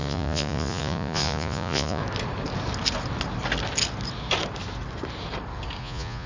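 Handling noise of a phone carried in the hand while walking: irregular clicks, taps and rustles against the phone and microphone, over a steady low rumble.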